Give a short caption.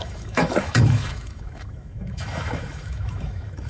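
Catfish splashing into lake water as they are tipped out of a netted keep enclosure.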